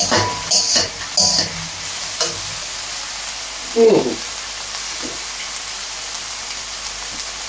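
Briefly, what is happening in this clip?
Beef and vegetable stir fry sizzling steadily in a steel wok.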